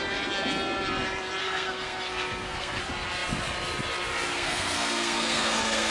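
NGH 9cc single-cylinder two-stroke gasoline engine of a radio-controlled model airplane in flight, running steadily at speed with an 11x7 propeller. The pitch drifts slightly, and the sound grows a little louder about four and a half seconds in.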